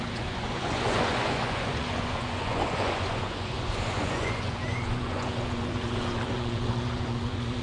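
Sea surf washing onto a sandy beach, with wind rushing over the microphone. A steady low hum runs underneath and fades out for a couple of seconds in the middle.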